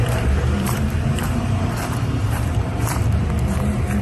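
Footsteps on a paver deck over the steady low hum of the running pool pump.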